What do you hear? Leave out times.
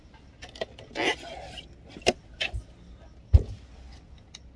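Small sharp clicks and light knocks from an HP 713 printhead and its tools being handled.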